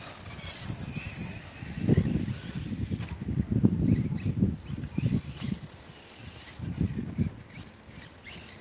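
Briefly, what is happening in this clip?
Electric RC buggy's brushless motor whining, rising and falling with throttle as it drives around a dirt track. The whine fades in and out with distance. There are scattered low thumps.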